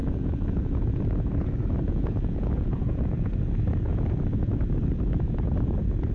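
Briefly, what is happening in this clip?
Barton Volcano 50cc moped's engine running at a steady cruising speed, mixed with heavy wind noise on the camera microphone.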